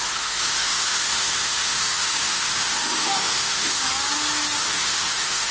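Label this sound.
vacuum cleaner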